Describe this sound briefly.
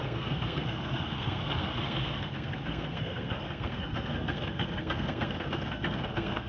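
Buffalo-Springfield steam roller's steam engine running under way, its exhaust chuffing in a steady quick rhythm as the machine rolls forward.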